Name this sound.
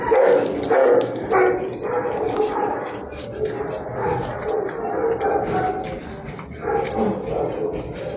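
dog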